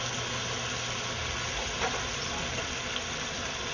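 Potato curry gravy of mustard oil and water simmering in a frying pan: a faint, steady sizzling hiss.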